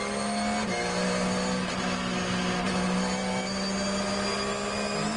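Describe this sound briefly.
Porsche 911 GT3 R's flat-six racing engine at full throttle, heard from inside the cockpit.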